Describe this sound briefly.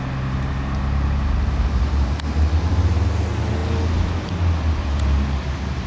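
Steady low rumble of idling emergency-vehicle engines, over a steady hiss.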